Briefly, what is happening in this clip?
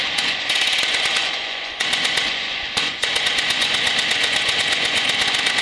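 Several machine guns firing together in long overlapping bursts, a dense continuous rattle of shots.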